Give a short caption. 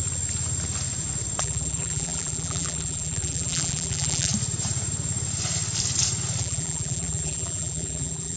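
Outdoor ambience: a steady high-pitched insect drone over a low rumble.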